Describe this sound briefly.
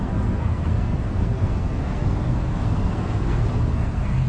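City street ambience heard from a moving bicycle: a steady low rumble of wind and road noise with car traffic, and voices of people on the street.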